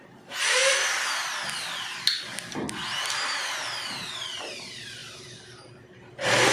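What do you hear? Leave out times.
A power tool's electric motor whirring in two runs.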